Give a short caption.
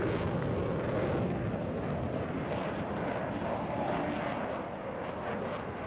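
Fighter jet flying a display pass, a loud steady rush of jet-engine noise with crackle through it.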